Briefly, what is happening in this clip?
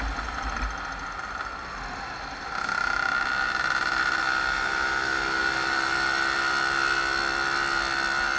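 Small two-stroke moped engines running steadily at riding speed, a high steady drone.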